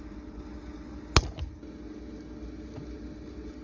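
A sharp plastic click about one and a half seconds in, followed quickly by a smaller one, as the white locking clip on the yellow airbag connector is released and the plug is pulled free. A steady low hum runs underneath.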